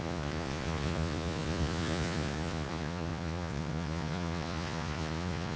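A power boat's engines rumbling low as it runs past at speed, under the rush of water from its bow wake and wind buffeting the microphone. The rushing hiss swells briefly a little after one and a half seconds in.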